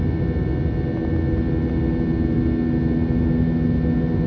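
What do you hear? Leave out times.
Steady cabin drone of an Airbus A320 airliner in flight, heard inside the cabin at a window seat: jet engine and airflow noise with a constant low hum of several fixed tones.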